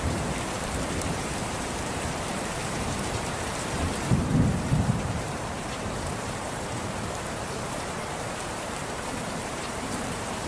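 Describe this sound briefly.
Steady heavy rain falling, with several low rolls of thunder that swell and fade.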